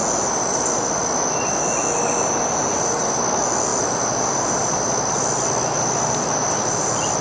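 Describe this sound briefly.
Crickets trilling in a steady outdoor insect chorus.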